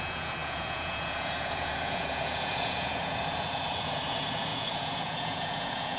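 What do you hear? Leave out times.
Deicing truck at work: a steady low engine hum under a rushing hiss from the spray.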